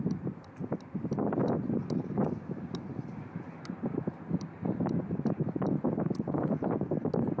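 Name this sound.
wind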